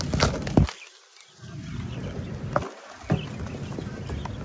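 A few sharp clicks and knocks over a low rumble, the sound of a phone being handled and moved around a wire quail cage.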